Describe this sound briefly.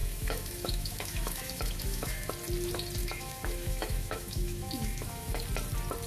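Minced garlic sizzling in hot oil in a wok as it is sautéed toward light brown, with short scrapes and taps of a wooden spatula against the pan.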